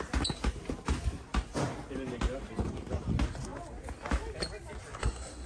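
Inflatable rubber playground balls bouncing and smacking on a hard shop floor and being thrown, about ten irregular sharp slaps.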